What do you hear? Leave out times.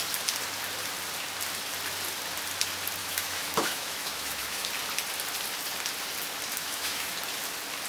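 Steady rain falling, an even hiss, with single drops landing close by now and then.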